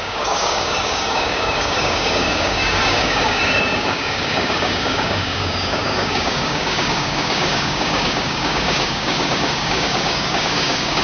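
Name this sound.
freight train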